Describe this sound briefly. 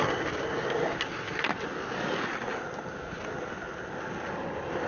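Skateboard wheels rolling over a smooth skatepark surface, the rumble swelling and easing, with repeated sharp clacks of the board's tail popping and landing.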